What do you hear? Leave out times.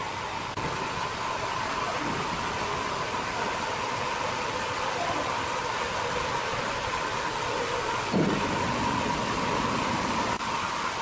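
Large horizontal band sawmill running, its blade cutting lengthwise through a big red hardwood log: a steady hiss over a steady hum.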